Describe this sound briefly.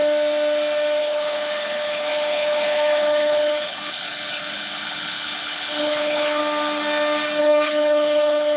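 CNC router spindle whining steadily while its bit carves grooves into a wooden panel, with the hiss of the cut. The whine drops out and comes back several times, and the hissing swells each time it drops.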